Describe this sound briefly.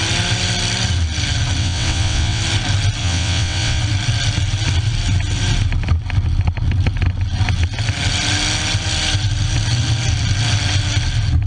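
Bump-and-run derby car's engine running hard, heard from inside the stripped cab: a steady low drone with the revs rising and falling again and again as the driver works the throttle, and scattered short knocks and rattles.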